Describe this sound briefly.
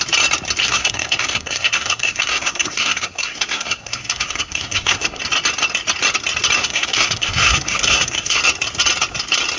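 Winch at an oil well running, its steel cable scraping and rattling on the drum and pulleys as it feeds down the well: a fast, continuous metallic clatter.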